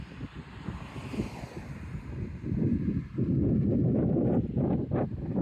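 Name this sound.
wind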